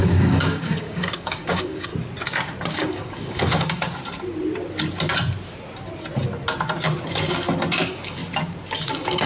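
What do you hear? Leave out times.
A screwdriver unscrewing the back cover of an electric iron, and the plastic cover being handled and taken off: irregular small clicks, taps and scrapes of metal on screw and plastic.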